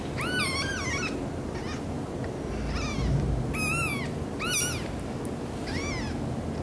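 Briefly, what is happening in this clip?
Newborn kittens mewing.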